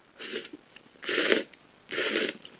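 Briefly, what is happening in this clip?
A person eating noodles, slurping them in four short, noisy bursts.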